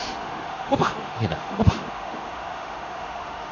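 A man's brief spoken call, "hit her," over a steady low background hiss.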